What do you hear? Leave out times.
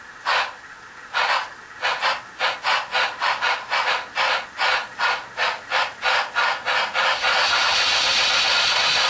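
Sound-equipped HO-scale models of Boston & Maine K8-class 2-8-0 steam locomotives starting a freight train: a few slow, separate exhaust chuffs that quicken into fast, steady chuffing.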